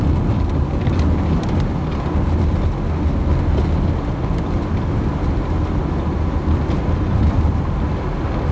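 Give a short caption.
Car driving, heard from inside the cabin.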